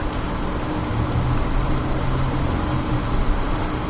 Boone, NC, USA - Outside Brick Stairwell
The sound of rain from the 3rd floor doorway of Coltrane Residence Hall with residents talking in the background